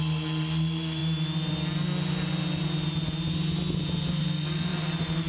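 Hexacopter's electric motors and propellers whining steadily, heard through its onboard camera. From about a second in, wind buffets the microphone with an uneven low rumble.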